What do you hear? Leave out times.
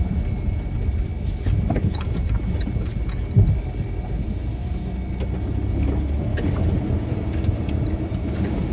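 Vehicle driving slowly over a rutted dirt track, heard from inside the cabin: a steady low rumble of engine and tyres, with occasional knocks and rattles as it goes over bumps.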